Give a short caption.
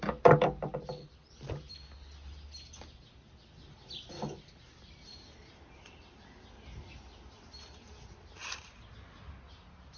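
Hands stripping fat from a veal kidney on a wooden cutting board, with a few sharp knocks on the board.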